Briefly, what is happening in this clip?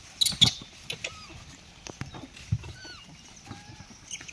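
Macaques moving about and feeding on mangoes.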